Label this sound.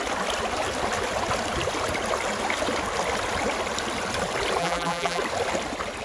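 stream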